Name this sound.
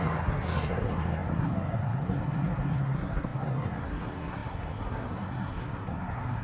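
traffic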